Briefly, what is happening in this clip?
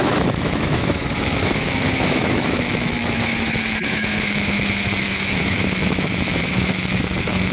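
Onboard sound of a Yamaha R1 sportbike at speed on a wet track: a loud, steady wind and spray rush over the fairing.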